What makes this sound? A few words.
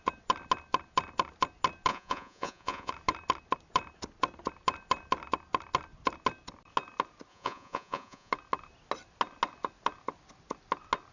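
knife chopping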